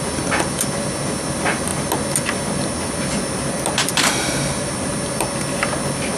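X-Acto hobby knife cutting small plastic parts off a kit sprue: about ten short, sharp clicks and snaps at uneven intervals as the blade presses through the plastic, over a steady low hum.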